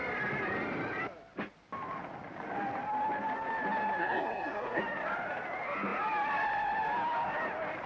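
Street parade sound on an old film soundtrack: crowd voices shouting over long held notes. The sound drops out briefly about a second in, then comes back.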